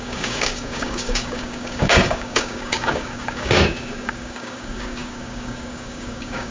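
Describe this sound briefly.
Several sharp knocks and clicks.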